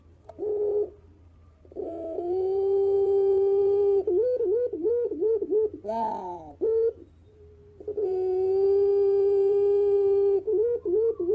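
Puter pelung (Barbary dove, Streptopelia risoria) cooing twice. Each call is a long, steady held coo of two seconds or more that breaks into a quick run of wavering, rolling notes. A shorter coo comes before each call.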